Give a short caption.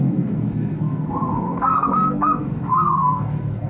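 Zebra doves (perkutut) cooing: repeated phrases of quick staccato notes, with calls at a higher and a lower pitch overlapping, over a low steady hum.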